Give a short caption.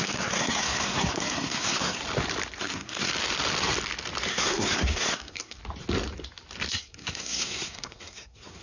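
A brown kraft-paper mailer being torn open and crumpled, with tissue paper and a plastic bag rustling and crinkling as the package is unwrapped.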